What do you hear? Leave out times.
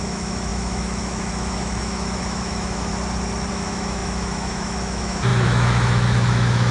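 Steady low mechanical hum of a running engine.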